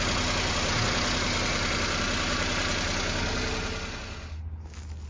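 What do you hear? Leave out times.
1993 Daihatsu Hijet mini truck's small three-cylinder engine running as the truck rolls slowly overhead, a steady low drone under a noisy hiss.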